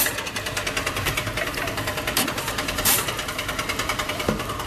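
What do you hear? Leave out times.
Reverse vending machine taking in plastic bottles: its motor and rollers run with a steady, rapid mechanical rattle, with scattered sharp knocks.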